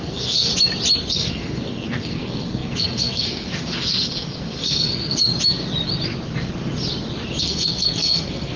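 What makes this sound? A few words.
bird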